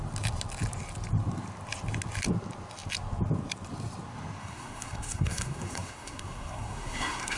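Fillet knife slicing through northern pike flesh along the Y-bones, giving irregular small clicks and crackles as the blade catches on the bones.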